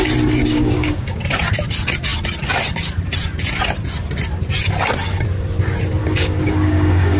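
Hands rubbing and scraping over wet cement in a concrete jali mould, a run of short, irregular strokes.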